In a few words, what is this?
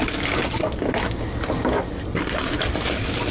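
plastic wrapping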